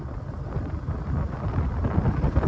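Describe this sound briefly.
Wind buffeting the microphone of a moving motorcycle.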